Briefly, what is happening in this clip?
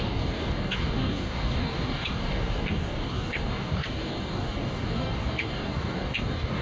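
Feral pigeons pecking at gravel close by: short, sharp taps at irregular intervals, about nine of them, over a steady low rumble.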